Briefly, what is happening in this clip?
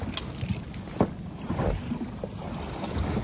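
Wind rumbling on the microphone aboard a small fishing boat.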